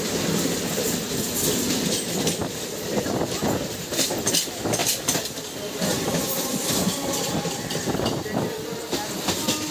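Electric suburban local train running at speed, heard from its open doorway. Its wheels clatter over rail joints in rapid irregular knocks over a steady rushing noise, while another local train passes close alongside. A faint steady whine joins near the end.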